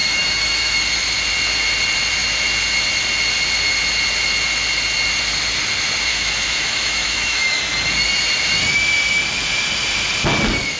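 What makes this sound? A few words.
jet engine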